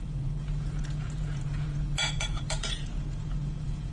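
Metal spoon clinking against a ceramic soup bowl: one sharp clink about halfway through, then a few lighter taps in quick succession, over a low steady hum.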